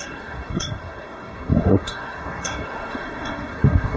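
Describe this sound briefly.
Wind chimes ringing and clinking irregularly in a gusty wind ahead of a thunderstorm.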